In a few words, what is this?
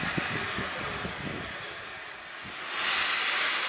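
steam locomotive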